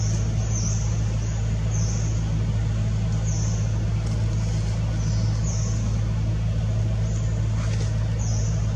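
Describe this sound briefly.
A steady low engine-like hum, with a bird giving short high chirps over and over.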